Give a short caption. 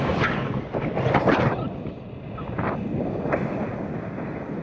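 Wind buffeting the camera's microphone during a tandem paraglider flight.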